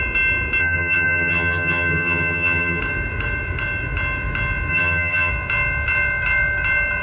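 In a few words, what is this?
crossing bell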